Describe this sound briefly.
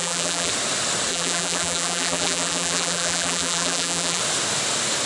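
A river rushing: a steady wash of flowing water.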